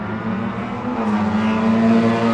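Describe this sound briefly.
Honda Civic Type R FL5 TCR race car's 2.0-litre turbocharged four-cylinder engine running hard as the car passes.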